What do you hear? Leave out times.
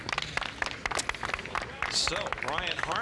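Golf gallery around the green applauding as the hole is decided.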